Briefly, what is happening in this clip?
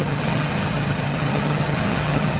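Engine of a heavy truck idling steadily with an even low hum.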